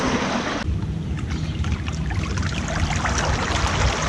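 Water rushing and lapping around a paddle board under way, with wind rumbling on the microphone. About a second in the sound changes abruptly to a low rumble with small scattered splashes.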